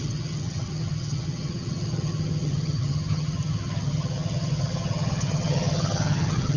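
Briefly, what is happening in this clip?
A motor vehicle passing.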